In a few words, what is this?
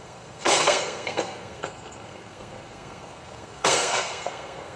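clearance work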